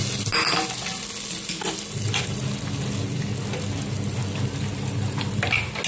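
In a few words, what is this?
sizzling oil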